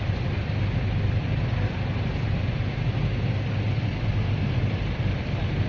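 Steady outdoor background noise: an even rushing hiss with a low hum beneath it.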